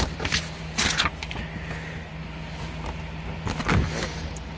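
A plastic Blu-ray case being handled and closed: a series of sharp clicks and knocks, the loudest about a second in and a few more near the end, over a faint steady low hum.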